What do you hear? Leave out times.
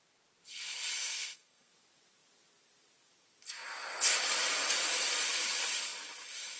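Hot silver steel rod hissing as it is quenched in a cup of water.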